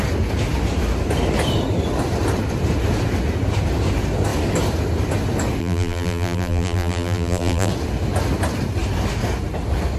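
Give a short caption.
New York City subway train running along the track, its wheels clacking over the rail joints.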